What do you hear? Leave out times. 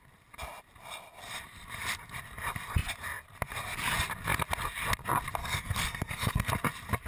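Rubbing, scuffing and knocking of a GoPro HD2 strapped to a border terrier's back as the dog moves, the camera shifting against its fur and body.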